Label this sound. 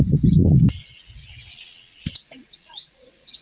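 insects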